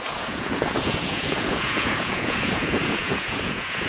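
Wind buffeting the camera microphone outdoors: a steady low rumbling noise, with one louder buffet right at the start.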